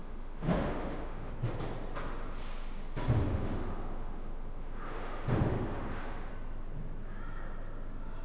Sports hall setting up for lunch
UK, 8 March 2011, ~11:00